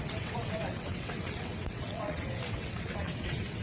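Large vehicle fire: the flames of a burning overturned truck give a steady rushing noise with scattered crackles, and one sharp pop a little under two seconds in.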